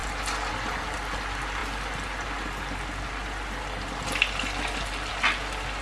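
Pumpkin churro dough deep-frying in hot oil, a steady sizzle and bubbling. Two short clicks come near the end.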